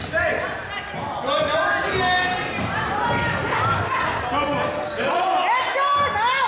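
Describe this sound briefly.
A basketball bouncing on a hardwood gym court and sneakers squeaking in short chirps as players run and cut, over continuous talk and shouts from players and spectators.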